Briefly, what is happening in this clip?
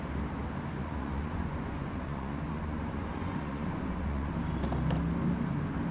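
Steady low background rumble, with a few sharp clicks from toy figures being handled in a cardboard box.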